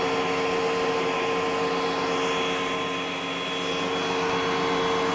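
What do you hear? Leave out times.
Benchtop thickness planer running steadily with a high whine.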